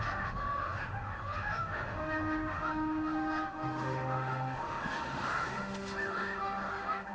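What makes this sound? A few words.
goose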